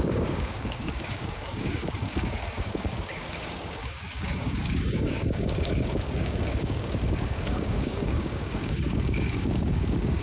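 Wind buffeting the microphone over the rumble of a mountain bike being ridden over paving, with one sharp knock a little past halfway.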